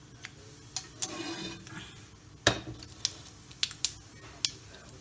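Mustard seeds spluttering in hot coconut oil in a nonstick kadai during tempering: irregular sharp pops, the loudest about two and a half seconds in.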